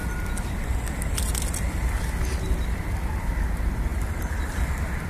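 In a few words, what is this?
bird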